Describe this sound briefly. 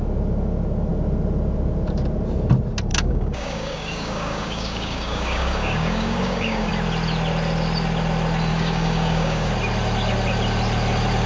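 A car driving: steady engine and road noise, with the low engine tone shifting in pitch a few times and a few short sharp clicks along the way.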